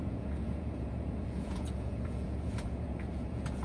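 Steady low rumble of a car, heard from inside the cabin, with a few faint clicks.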